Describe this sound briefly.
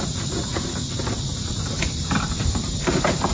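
Scissors snipping through thin cereal-box cardboard, with irregular clicks and rustles as the box is cut and handled. Insects trill steadily in the background.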